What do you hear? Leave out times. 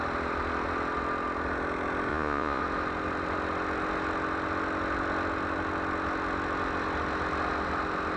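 A go-kart's small engine runs continuously at speed, its pitch rising and falling gently as the kart works through the corners. It is heard from a camera mounted on the kart, with a steady low rumble underneath.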